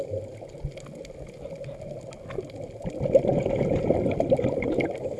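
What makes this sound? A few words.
scuba bubbles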